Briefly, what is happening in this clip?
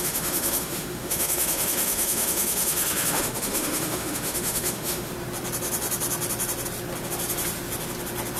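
Felt-tip marker tip brushing across paper in quick, light shading strokes: a faint scratchy hiss with a couple of short pauses.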